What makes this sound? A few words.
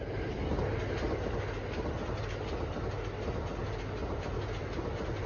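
train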